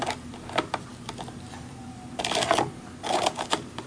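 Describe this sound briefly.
A table knife scraping and tapping on a crispbread cracker as soft sausage is spread on it: scattered small clicks.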